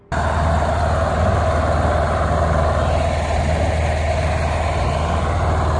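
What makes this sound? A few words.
vehicle engine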